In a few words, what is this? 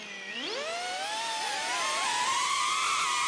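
drone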